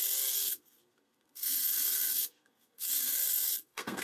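DeWalt 20V Max cordless drill driving screws into a wooden board, run in three short bursts of just under a second each with pauses between. The screws are being run only partway in.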